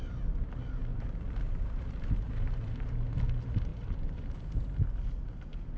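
Low rumbling and crackling of wind buffeting the microphone at an open car window.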